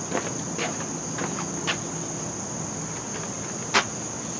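Crickets trilling as a steady, unbroken high-pitched drone, with a few faint clicks, the clearest near the end.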